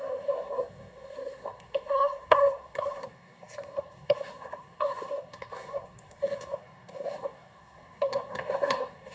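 Wooden spoon stirring a thin sauce in a cooking pot: quick, repeated scraping strokes against the pot's bottom and sides, with an occasional sharper knock.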